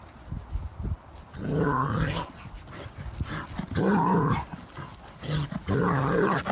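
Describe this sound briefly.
A German shorthaired pointer and an Irish wolfhound playing rough, with bursts of play barking and growling.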